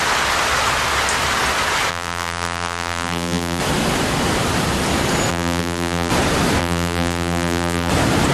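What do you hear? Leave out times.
Steady rainfall hissing.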